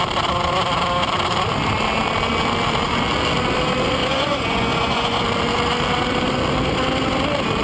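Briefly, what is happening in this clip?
Onboard sound of a Kreidler Van Veen 50 cc two-stroke racing motorcycle at speed, its engine pitch climbing through the gears and dropping back at each shift, under heavy wind noise on the microphone.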